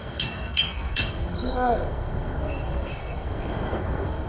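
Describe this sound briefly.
Tent stake being hammered into hard ground.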